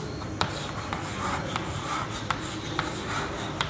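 Chalk writing on a blackboard: short scratchy strokes with sharp taps as each digit is put down, about two taps a second.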